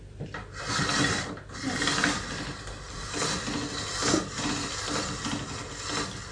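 Hand-cranked pasta machine rolling a sheet of pasta dough through its steel rollers on a thin setting: a continuous grinding whir with a low hum that swells about once a second as the crank is turned.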